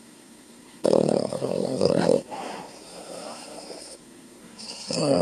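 A sleeping Boston terrier–French bulldog mix puppy snoring loudly: two loud snores, one about half a second in and one near the end, with a softer breath between them.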